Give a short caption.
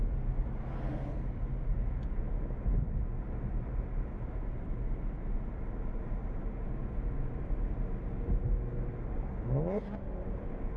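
Car engine heard from inside the cabin while driving, with tyre and road noise throughout.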